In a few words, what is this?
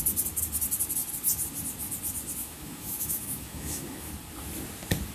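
scratching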